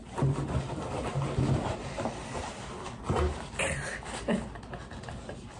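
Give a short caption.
Large leather gloves being pulled onto the hands and handled, with short rustles and soft bumps, mixed with brief soft laughter.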